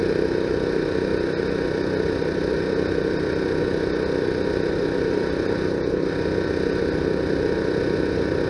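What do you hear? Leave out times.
A steady mechanical drone, like an engine running at idle, holding an even level with a constant hum throughout.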